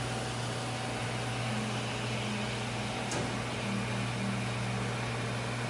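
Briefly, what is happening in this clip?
Rayman Brasil RB800 commercial tray and utensil washer running its wash cycle: a steady pump hum, with water spraying inside the closed cabinet from the rotating wash arms.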